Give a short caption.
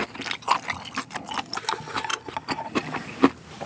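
Close-miked eating sounds of spicy ramen with octopus: wet chewing and mouth clicks throughout.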